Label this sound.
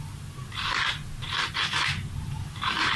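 sandpaper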